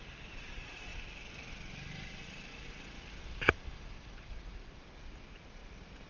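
Motor scooter engine running as it rides past on the street, over steady traffic noise, with one sharp click about three and a half seconds in.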